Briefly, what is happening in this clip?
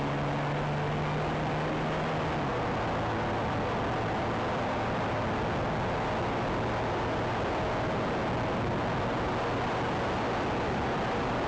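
Chevy ZR2's engine heard from under the truck while driving.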